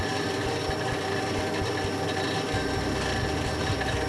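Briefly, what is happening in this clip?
Instron tensile testing machine running with a steady whine as it pulls a plastic camera holder apart.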